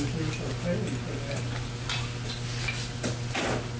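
Paper being handled: scattered small clicks and rustles of sheets, with one louder rustle near the end, over a steady low hum.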